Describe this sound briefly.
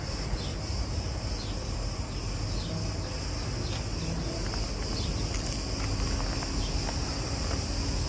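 Steady high-pitched buzzing of insects in the heat, with a few faint crunching steps on gravel.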